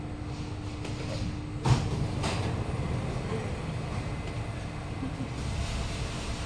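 Interior of a Kawasaki-CRRC Sifang CT251 metro car standing at a platform: steady low equipment hum, then a sharp thud about one and a half seconds in as the doors open, with a lighter knock just after.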